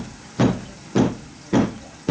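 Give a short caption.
Large kitchen knife chopping down through a sea bream on a newspaper-covered counter.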